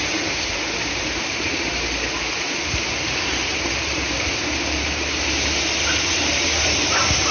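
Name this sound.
ambience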